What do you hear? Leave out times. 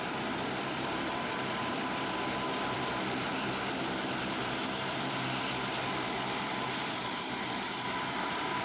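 Propeller aircraft engines running steadily and loudly: a low drone from the propellers with a steady high whine over it.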